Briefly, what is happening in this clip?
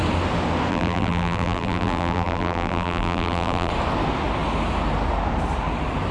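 Wind buffeting the microphone over the steady hum of road traffic, with small waves lapping against the sea wall.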